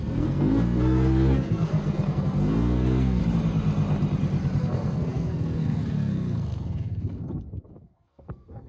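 Snowmobile engine revved three times, the pitch rising each time, then running steadily before it dies away and stops about seven seconds in.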